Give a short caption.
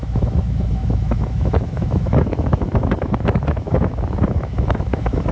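Wind buffeting the microphone over the steady road and engine rumble of a vehicle driving along a highway.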